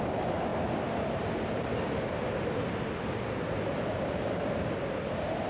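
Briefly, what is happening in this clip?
Steady, dense rushing noise with no breaks.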